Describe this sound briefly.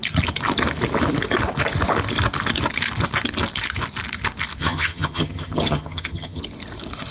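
Close-miked wet chewing of scallop topped with sea urchin roe and salmon roe: a steady run of small sticky, squishy mouth clicks.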